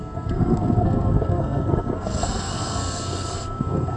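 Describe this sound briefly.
A scuba diver breathing on a regulator, heard underwater.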